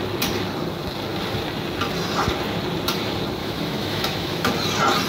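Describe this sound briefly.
Spatula stirring taro stolons and prawns in a kadai over a high flame, with irregular clinks and scrapes against the pan over a faint, steady sizzle as the dish fries after simmering.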